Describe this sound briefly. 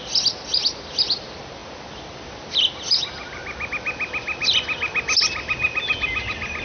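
Sparrows chirping: many short, high chirps in quick runs with pauses between.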